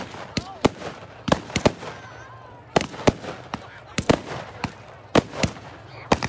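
Fireworks going off: an irregular string of sharp bangs and pops, about two to three a second, some in quick pairs.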